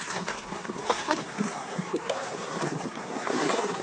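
Feet wading through shallow creek water, with a run of irregular splashes and sloshes.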